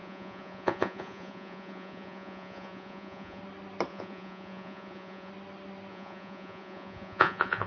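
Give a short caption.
Small plastic toy kitchen pieces set down one at a time on a tabletop: short light clacks in about five separate clusters, over a steady electrical hum.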